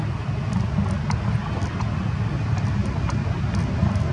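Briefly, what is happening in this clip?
Steady low outdoor rumble with scattered light clicks and ticks.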